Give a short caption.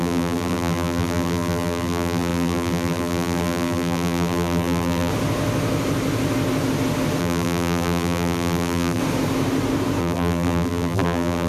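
Machinery in a container ship's engine room running.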